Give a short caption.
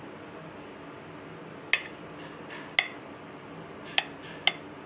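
A kitchen knife cutting down through a stuffed bread sandwich.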